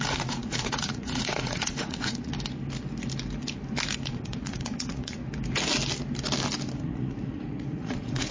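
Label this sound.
foil wrapper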